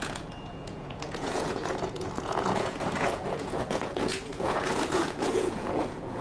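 A woven straw mat rustling and crinkling as a cat scrabbles and pounces at it and a hand shifts it about, in irregular scratchy rustles that get busier from about two seconds in.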